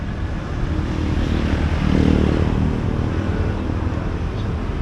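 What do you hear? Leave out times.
Street traffic.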